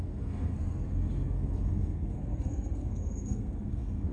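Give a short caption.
Steady low rumble of a car being driven slowly along a street: road and engine noise.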